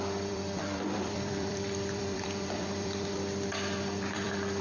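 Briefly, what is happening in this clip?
Hydraulic power unit of a vertical PET-bottle baling press running with a steady motor-and-pump hum while the press compresses a bale. A few short sharp cracks and knocks come through at intervals.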